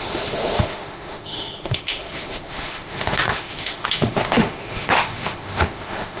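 Cardboard box flaps and styrofoam packing rustling, creaking and scraping as a large television box is opened by hand. There is a short squeak about one and a half seconds in, and a cluster of sharp scrapes between about three and five seconds in.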